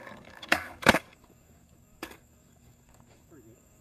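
Two loud, sharp knocks close together about a second in, then a fainter knock a second later.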